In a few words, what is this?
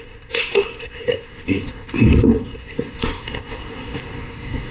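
wire spool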